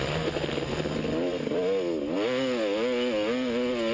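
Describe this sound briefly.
Motocross bike engine heard close up from the bike itself while riding a dirt track, its pitch rising and falling again and again as the rider accelerates, shifts and backs off for corners.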